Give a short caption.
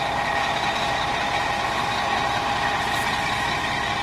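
Dump truck's engine running steadily with its bed raised.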